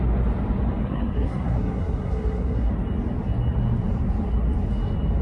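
Steady low rumble and hum of an underground subway platform, with a faint thin whine running through the middle.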